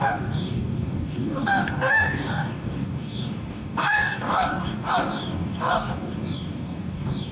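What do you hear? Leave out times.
A flock of geese honking.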